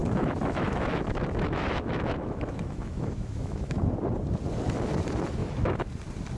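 Wind buffeting the camera's microphone while skiing downhill at speed, a steady low rumble, with skis hissing and scraping on packed groomed snow that surges briefly during turns.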